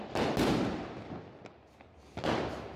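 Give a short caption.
Diwali fireworks and firecrackers going off in quick succession: a string of sharp bangs.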